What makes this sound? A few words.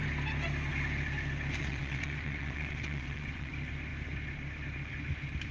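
pickup truck engine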